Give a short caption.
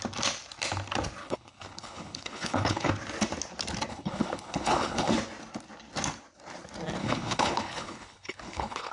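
Clear plastic blister packaging and a cardboard toy box crinkling, crackling and tearing as hands pry a toy engine out, with several louder snaps along the way.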